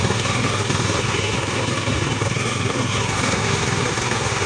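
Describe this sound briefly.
Small engine running steadily, belt-driving a rice thresher as sheaves are fed into its drum.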